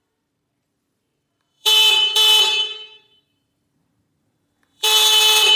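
Basketball shot clock buzzer horn sounding a steady buzzy tone: two short blasts about one and a half seconds in, then one longer blast about four and a half seconds in.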